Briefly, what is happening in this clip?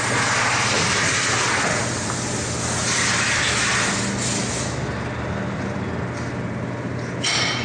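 Pneumatic impact wrench undoing a van's wheel nuts.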